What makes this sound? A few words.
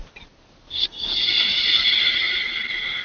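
line noise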